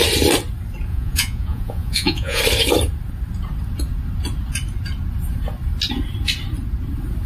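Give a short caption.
Close-up eating mouth sounds from someone eating millet dhedo and chicken soup by hand: irregular wet chewing clicks and lip smacks.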